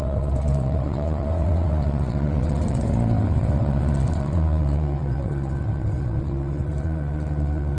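Heuliez GX 427 articulated bus accelerating hard under kickdown: a loud diesel engine rumble with whining drivetrain tones that rise in pitch, and a change in the engine note about four and a half seconds in.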